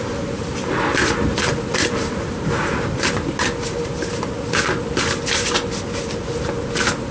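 A tarot card deck being shuffled by hand: soft rustling with short, sharp card snaps scattered irregularly, about one or two a second.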